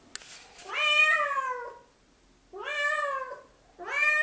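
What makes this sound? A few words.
cat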